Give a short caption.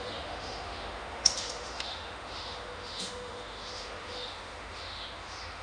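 Outdoor pitch ambience with small birds chirping again and again, over a faint steady hum.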